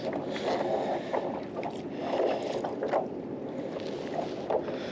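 Small waves lapping and slapping against the hull of a Hobie Lynx kayak, with wind on the microphone. A few short knocks and slaps stand out through it.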